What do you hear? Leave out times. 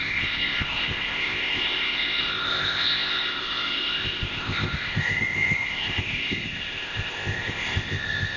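Electric rotary polisher running with a steady high whine as its wool pad compounds oxidized gel coat on a boat hull.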